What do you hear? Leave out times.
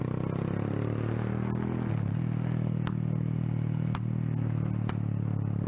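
Motorcycle engine running under way.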